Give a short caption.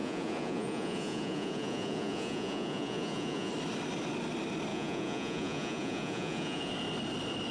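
R160 subway train pulling into an underground station: a loud, steady noise of wheels running on the rails.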